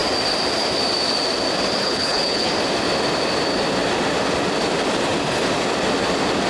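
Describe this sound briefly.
Railway wheels squealing against the rails, a steady high-pitched squeal over the constant rolling noise of a train in the station.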